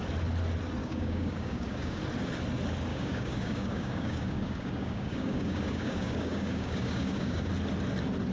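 Small sea waves washing against shoreline rocks, with wind on the microphone and a low steady hum underneath.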